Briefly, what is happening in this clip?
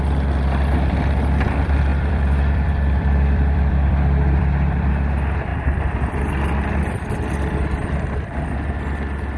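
Diesel engine of a 2005 Bobcat T300 compact track loader starting.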